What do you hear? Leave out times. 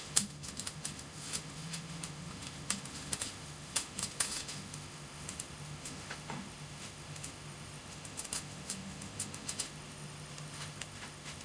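Irregular small metal clicks and taps of hand assembly: a T-nut, M5 screws and a cast 90-degree corner bracket being fitted into aluminium V-slot extrusion. A steady faint low hum runs underneath.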